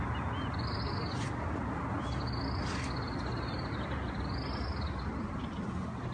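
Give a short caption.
A bird calling repeatedly.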